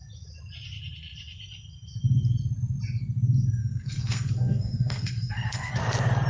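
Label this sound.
rooster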